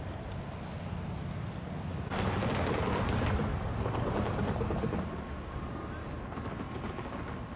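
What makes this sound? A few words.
engine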